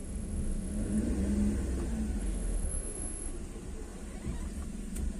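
Car engine and low road rumble heard from inside the cabin as the car moves slowly, the engine note swelling briefly about one and a half seconds in.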